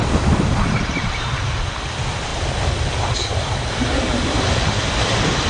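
Steady wind rumbling on the microphone over the wash of ocean surf breaking against the jetty's rocks and pilings.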